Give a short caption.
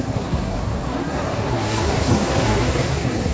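Ocean surf breaking on a sandy beach.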